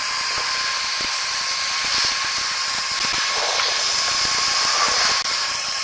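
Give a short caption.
Heat gun blowing steadily, warming the oil pan's RTV sealant to loosen the pan from the engine block.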